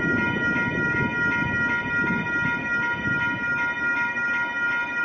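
Railroad crossing warning bell ringing steadily while the crossing gates rise, over a low rumble.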